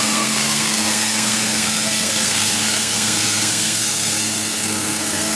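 Tormach PCNC 1100 CNC mill running the last pass of a spiral grease-groove cut: a steady machine hum under a noisy cutting hiss, with faint whines sliding slowly up and down in pitch as the axes move.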